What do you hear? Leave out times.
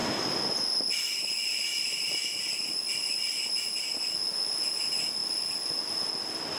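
CP class 1900 diesel-electric locomotive running on the line, heard from beside its body.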